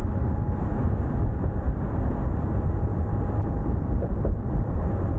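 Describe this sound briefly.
Car driving at speed: steady road and wind rumble with a low drone from the tyres and engine.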